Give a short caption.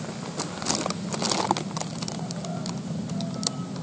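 A steady low hum runs throughout.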